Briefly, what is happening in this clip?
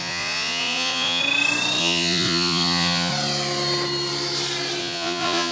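Synergy E7SE electric RC helicopter spooling up and lifting off.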